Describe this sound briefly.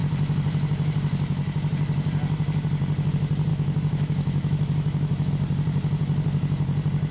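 Motorcycle engine idling steadily, a constant low hum that does not change in speed.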